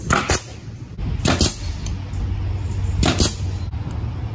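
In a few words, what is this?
nail gun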